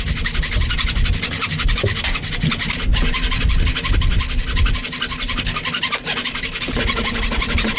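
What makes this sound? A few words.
hand saw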